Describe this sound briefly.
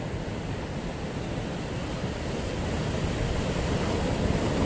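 Ocean surf breaking among rocks and washing up a pebble beach.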